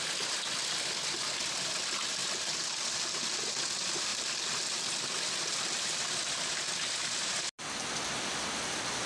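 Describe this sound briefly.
Heavy rain pouring down steadily onto ground, puddles and paving: a dense, even hiss.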